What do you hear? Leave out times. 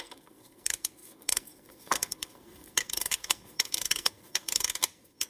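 Torque wrench on a socket, tightening truck lug nuts to 140 foot-pounds in a cross pattern: runs of quick ratchet clicks as the handle is worked, broken by short pauses as the wrench moves from nut to nut.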